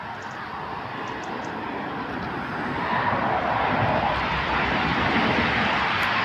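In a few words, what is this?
road traffic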